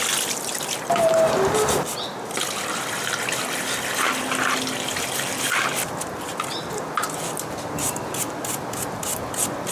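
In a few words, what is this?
hose spray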